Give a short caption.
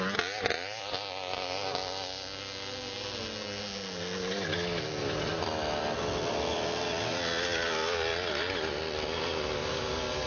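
Small moped engines running hard at racing speed, their pitch wavering as the revs rise and fall.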